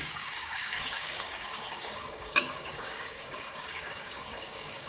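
A cricket chirping in a high, rapid, even trill, over the faint hiss of chicken pieces frying in oil. A metal spatula scrapes against the kadhai at the start and again about two and a half seconds in as the pieces are turned.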